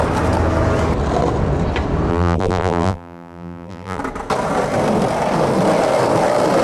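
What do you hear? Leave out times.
Skateboard wheels rolling over concrete and paving, with sharp clacks of the board popping and landing. The sound cuts off and changes abruptly a few times as one take gives way to the next.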